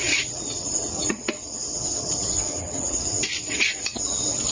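Steady high-pitched chirring of crickets, with a few sharp knocks about one and a half seconds in and again near four seconds. Underneath, a pan of water is boiling on a gas stove.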